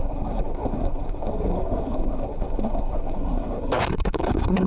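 Loud road and engine rumble heard from inside a vehicle driving on a snowy road, then a sudden heavy crash impact about four seconds in, followed by clattering knocks.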